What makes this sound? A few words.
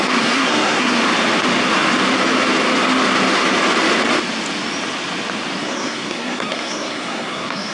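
goshawk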